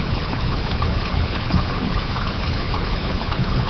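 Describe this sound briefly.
Squirrel's claws gripping and shifting on a round squirrel shield and tree bark: scattered light ticks and taps at irregular intervals over a faint steady hiss.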